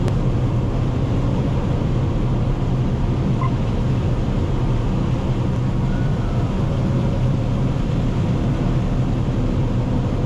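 Combine harvester heard from inside its cab while unloading corn and harvesting: a loud, steady engine and machinery hum. Near the end it cuts abruptly to a quieter cab hum.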